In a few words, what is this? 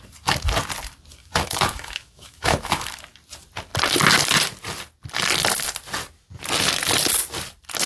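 slime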